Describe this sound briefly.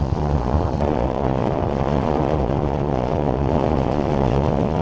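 Motorcycle riding along a road: the engine running under steady wind noise on the camera microphone.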